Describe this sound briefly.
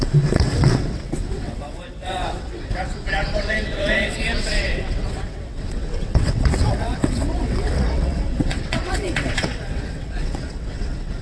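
A football being kicked during play, a string of sharp thuds, about eight in all.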